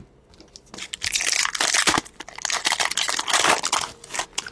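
Foil wrapper of an Upper Deck Trilogy hockey card pack being torn open and crinkled in the hands: a run of crackling and tearing from about a second in until near the end.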